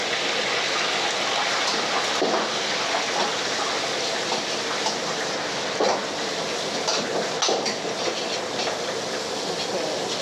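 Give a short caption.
A thin pandan-batter pancake cooking in a non-stick frying pan over a gas burner: a steady hiss with a faint hum under it.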